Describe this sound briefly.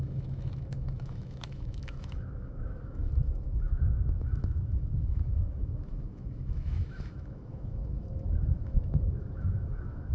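Slow, careful footsteps crunching through dry leaf litter. Wind rumbles on the microphone in two stretches.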